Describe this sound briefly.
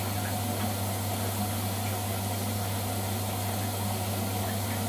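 Bendix front-loading washing machine mid-wash: a steady low mains hum.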